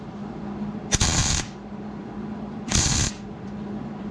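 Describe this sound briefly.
MIG welder plug-welding the new roof panel to the body of a Nissan S13, with sharp starts and stops.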